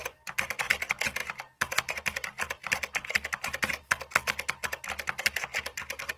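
Fast typing on a computer keyboard, quick runs of key clicks broken by short pauses, ending with two louder, sharper clicks near the end.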